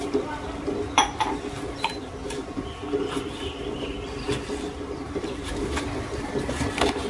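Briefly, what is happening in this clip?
Small kitchen knife cutting onion and tomato on a round wooden chopping board: scattered sharp clicks and knocks of the blade on the board, irregularly spaced.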